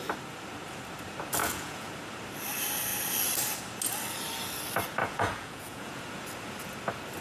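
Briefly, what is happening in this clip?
Cordless blind-rivet tool setting rivets in an aluminium and stainless-mesh grille.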